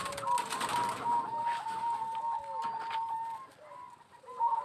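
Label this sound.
zebra dove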